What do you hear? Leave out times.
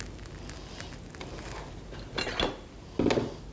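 Coffee machine being handled.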